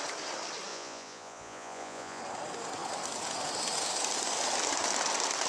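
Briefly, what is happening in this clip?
Gauge 1 live-steam model trains running past on garden track: a rapid, continuous run of exhaust beats and wheel clicks.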